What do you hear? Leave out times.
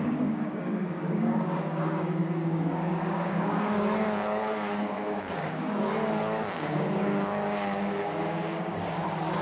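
Audi TT Cup race cars' turbocharged four-cylinder engines running hard through a corner, several at once. The engine notes keep rising and falling as the cars brake, shift gear and accelerate away.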